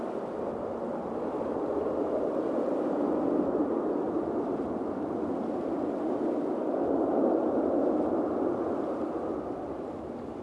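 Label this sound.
jet airliner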